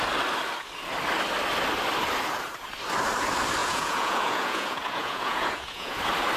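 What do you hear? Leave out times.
Skis hissing and scraping over snow through a run of turns.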